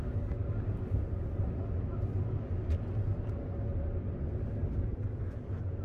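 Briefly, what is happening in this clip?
Steady low rumble inside a moving gondola cable car cabin as it rides up the cable.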